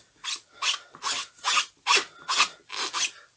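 Rapid rubbing strokes of a hand working over a clear plastic rubber-stamp case, about two or three a second. The first stroke is the sharpest and loudest.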